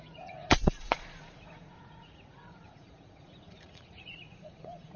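Hummer X PCP air rifle firing a slug: one sharp double crack about a second in, a fainter crack right after, then a short ring-out. Birds chirp faintly throughout.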